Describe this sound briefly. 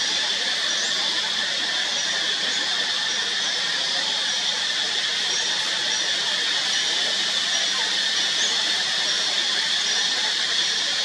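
Steady high-pitched insect chorus with a short high note repeating at a steady pace.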